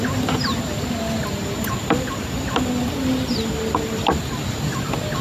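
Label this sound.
fishing rod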